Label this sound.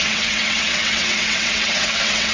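frying meat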